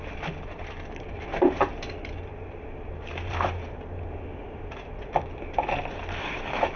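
Scattered metal clinks and knocks as a rotisserie chicken on its metal spit is lifted out of an air fryer with the spit-lifting tool and set down on a foil tray. The loudest pair of knocks comes about one and a half seconds in, and a low steady hum runs underneath.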